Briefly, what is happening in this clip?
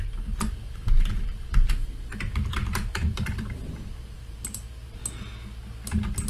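Typing on a computer keyboard: faint, irregular runs of key clicks with short pauses between them.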